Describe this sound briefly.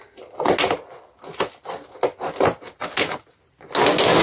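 Cutting into a tightly packed cardboard box: irregular clicks and scrapes.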